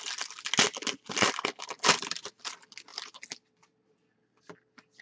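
Foil wrapper of a hockey trading card pack crinkling and tearing for about three and a half seconds, followed by a few light clicks of cards being handled.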